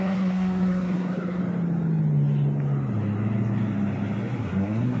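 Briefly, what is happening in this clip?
Jet ski engine running at speed across the river.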